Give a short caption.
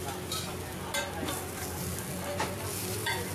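Metal spatula chopping and scraping on a flat dosa griddle as a rolled dosa is cut into pieces.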